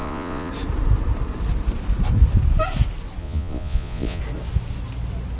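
An injured puppy, its hind legs paralysed by a suspected spinal injury, gives a short high cry about halfway through. A low rumbling noise runs underneath.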